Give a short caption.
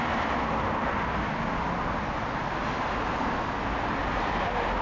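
Busy city street traffic noise with vehicles passing.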